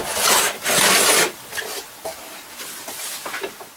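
A few light knocks and rubbing sounds as a jigsaw is handled on a wooden cutting guide, fading after about a second and a half to faint scattered clicks.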